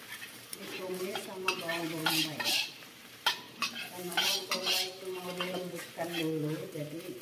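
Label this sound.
frying egg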